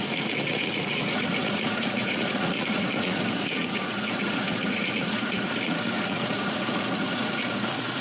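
Food processor switched back on and running steadily, pureeing frozen strawberries, with a low motor hum under a constant irregular clatter of frozen fruit against the blade and bowl.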